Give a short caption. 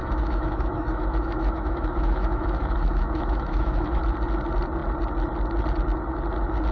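Steady, loud rumble and rush of riding a Hiboy S2 Pro electric scooter at speed: wind buffeting a microphone mounted on the scooter, mixed with tyre and road noise.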